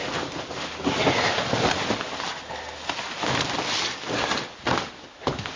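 Rustling of a heavy coat being pulled on, with footsteps and a few light knocks of handling.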